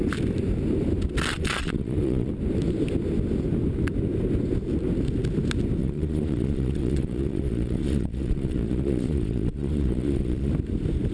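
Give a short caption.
Wind rumbling steadily on an action camera's microphone as a snowboard rides through deep powder, with the board hissing and scraping through the snow.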